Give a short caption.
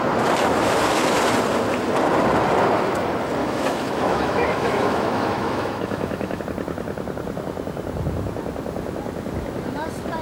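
Wind and water noise out on open river water.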